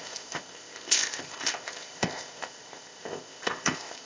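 Scattered metallic clicks and knocks as a snowmobile handlebar is shifted in the clamp of an extruded aluminum adjustable riser, with a short scrape about a second in.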